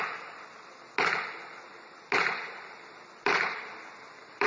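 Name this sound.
chopping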